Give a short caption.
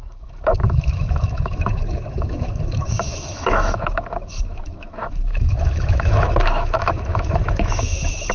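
Scuba diver breathing through a regulator underwater.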